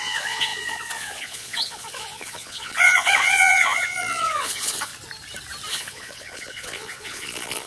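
Gamefowl roosters crowing twice, one crow at the start and a louder, longer one about two and a half seconds in, over the clucking of the feeding flock.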